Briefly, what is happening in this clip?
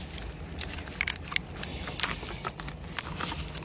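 Thin clear plastic crinkling and crackling as the peel-off seal is torn from a plastic salsa tub and the clear lid is handled, in irregular runs of crackles.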